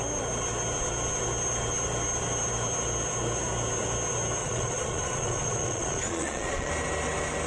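KitchenAid Artisan stand mixer running, with a steady motor whine and hum. About six seconds in, the whine steps up to a higher pitch as the mixer speeds up.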